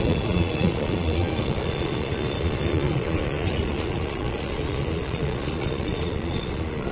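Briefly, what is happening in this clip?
Passenger train coaches running past at speed.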